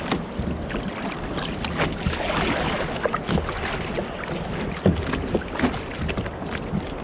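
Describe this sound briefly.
Water slapping and lapping against a kayak hull, with many short knocks scattered throughout and wind on the microphone.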